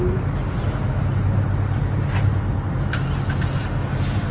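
Steady low hum of motor vehicle engines and traffic, with no distinct events standing out.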